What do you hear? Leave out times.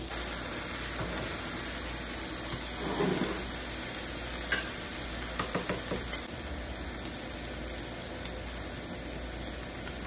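Eggs sizzling faintly in a frying pan.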